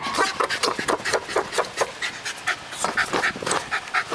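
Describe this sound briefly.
Small terrier giving a series of short, sharp barks.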